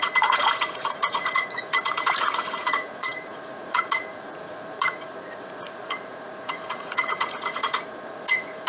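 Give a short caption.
Plastic LEGO Technic gears and beams clicking and rattling in quick clusters as the hand-turned mixer spins its beater in a cup of water.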